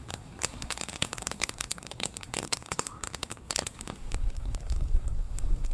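Wood campfire crackling, a dense, irregular run of sharp snaps and pops. Low wind rumble on the microphone drops away at the start and comes back about two-thirds of the way in.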